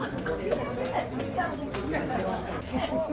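Indistinct chatter of several voices talking at once, with a few sharp clicks or knocks mixed in.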